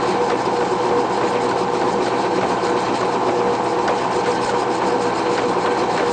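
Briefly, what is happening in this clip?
A machine running steadily with a constant-pitched hum that does not change.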